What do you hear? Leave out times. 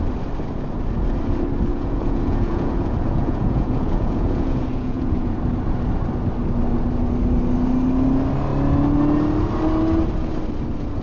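Race car engine heard onboard under hard track driving, running loudly and steadily.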